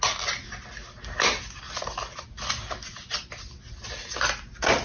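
A small cardboard and paper product box being opened and handled: irregular rustling and scraping, with sharp snaps about one and a half seconds in and near the end.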